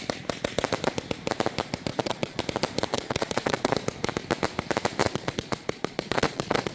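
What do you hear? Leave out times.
Fireworks going off in a dense, rapid string of crackles and pops.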